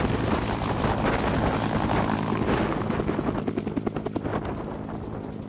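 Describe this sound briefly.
UH-1 Huey helicopter running.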